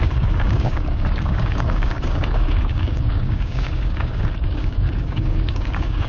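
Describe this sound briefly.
Mountain bike tyres rolling fast over a gravel trail, a dense crackle of grit and stones, with wind buffeting the action camera's microphone as a steady low rumble.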